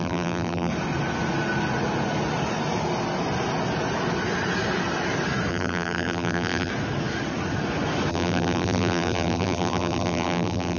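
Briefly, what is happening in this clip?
Aircraft engine noise.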